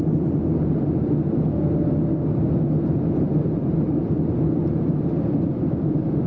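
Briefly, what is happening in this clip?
Steady cabin drone of a Boeing 737-700 in climb: its CFM56-7B engines and the rushing airflow, heard inside the cabin from a seat over the wing.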